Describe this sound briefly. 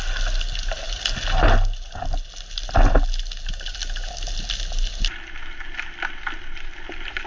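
Underwater reef sound: a steady hiss full of crackling clicks.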